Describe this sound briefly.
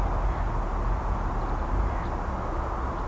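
Honma 7-iron striking a golf ball off the tee.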